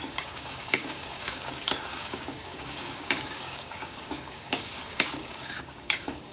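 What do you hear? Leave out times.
Spinach purée sizzling in hot oil and fried onions in a stainless steel pot while a steel ladle stirs it, knocking and scraping on the pot with irregular sharp clicks.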